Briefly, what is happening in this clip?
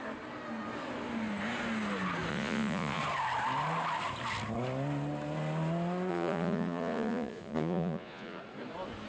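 Rally car engines revving hard, pitch climbing and falling again and again through gear changes, one car after another, with tyres skidding on the tarmac.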